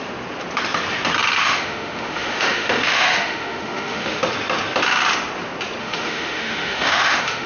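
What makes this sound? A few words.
electric screwdriver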